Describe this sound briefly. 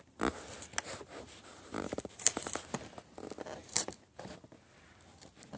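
Plastic blister packaging of a toy car box being handled: faint, irregular crinkles and clicks, with a few sharper ones.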